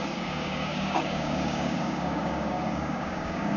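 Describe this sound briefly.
A vehicle engine running.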